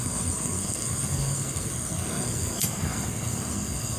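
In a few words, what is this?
rooster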